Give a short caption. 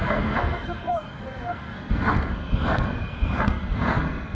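Jet engine of a jet-powered drag racing vehicle running at full power during its smoke-and-fire show, a loud continuous noise with repeated surges and dips and stretches of rhythmic pulsing as the afterburner is pumped.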